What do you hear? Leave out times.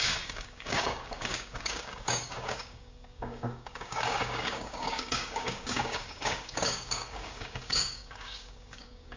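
A plastic zip-lock bag crinkling as it is opened and emptied, and carbon-fibre drone frame plates clacking as they are set down on a wooden table: a string of sharp clicks and knocks.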